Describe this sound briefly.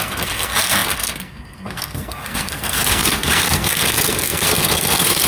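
Brown contractor masking paper rustling and crackling as it is pulled out from under a garage door and bunched up. It dips briefly.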